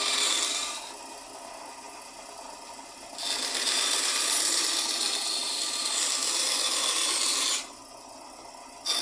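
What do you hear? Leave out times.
A Vevor 10-inch benchtop bandsaw cutting freehand curves in pine board. The blade's loud hiss through the wood comes in four passes. Between them the saw runs on quietly while the board is backed out and turned.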